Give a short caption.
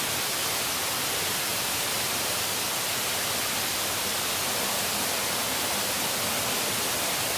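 Steady rushing of a river, an even hiss with no change throughout.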